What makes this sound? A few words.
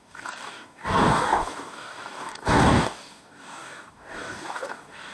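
breathing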